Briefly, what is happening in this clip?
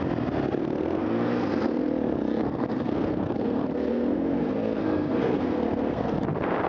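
Off-road enduro motorcycle engine running under way, its pitch rising and falling with the throttle, with a few brief louder surges.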